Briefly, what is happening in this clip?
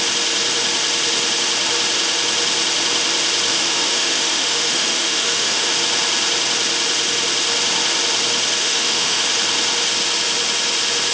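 Belt grinder running steadily, its abrasive belt grinding a steel knife blade cut from a lawnmower blade on the small contact wheel to shape the bevel, a loud even grinding hiss over the motor's hum.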